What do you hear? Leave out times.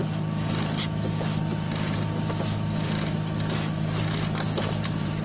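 A sailing yacht's inboard diesel engine running steadily, a low even hum, with a few scattered sharp clicks as a reef line is hauled tight at the cockpit winch.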